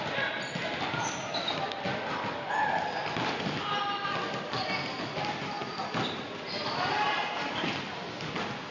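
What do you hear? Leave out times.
Many basketballs bouncing on a hardwood gym floor, with indistinct shouts and voices of players echoing in a large gymnasium.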